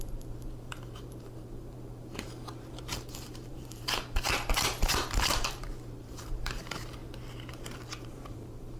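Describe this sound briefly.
Tarot cards being shuffled and handled: scattered light clicks and flicks.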